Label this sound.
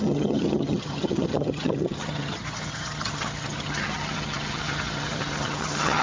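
engine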